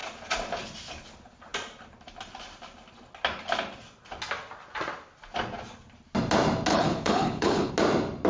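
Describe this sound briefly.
Sheet-metal wiring cover of a fluorescent strip light fixture being pushed and snapped into place: a run of sharp metal clicks and knocks.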